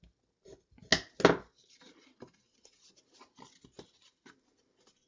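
Stiff cardstock being folded and creased by hand along its score lines, with a bone folder against the folds: two sharp snaps close together about a second in, then light crackles and ticks of paper.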